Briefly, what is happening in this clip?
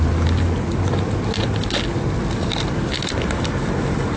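Several cats crunching dry kibble from a plastic tub: faint, irregular small clicks and crackles of chewing.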